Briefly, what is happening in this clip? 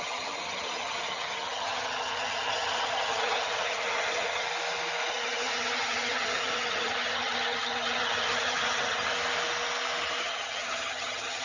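Electric machine polisher with a small foam pad running steadily on speed 4, buffing polish into a plastic headlight lens under medium pressure. It gives a steady motor whine over the hiss of the spinning pad.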